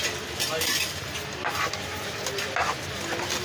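Thick fufu dough being stirred and worked with a wooden paddle in a metal pot, with about five sharp knocks and scrapes of the utensils against the pot's side.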